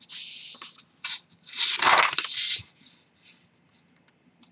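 Paper sheet sliding and rustling against a desk as it is pushed along, in a few scrapes, the longest and loudest about two seconds in.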